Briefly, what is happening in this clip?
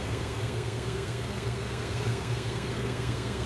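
Light propeller aircraft's engine droning steadily in flight, a loud, even hum that does not change in pitch or level.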